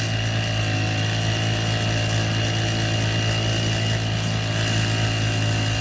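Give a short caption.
Small petrol engine of a Sprayman spray pump running steadily at constant speed while it drives a high-pressure water jet, with a thin high whine over the engine note.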